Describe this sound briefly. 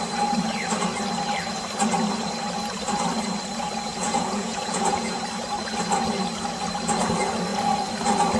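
A thin jet of water from a small homemade DC-motor water pump splashing steadily onto plastic toy trucks, over the steady whine of the little pump motor.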